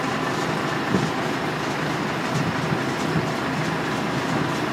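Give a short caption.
Steady hum of lifting machinery running as the hull is lowered onto the keel.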